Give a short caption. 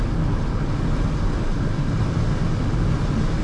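A car driving on a rain-wet road, heard from inside the cabin: a steady low rumble of engine and tyres with a light hiss from the wet asphalt.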